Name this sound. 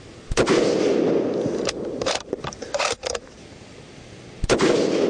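rifle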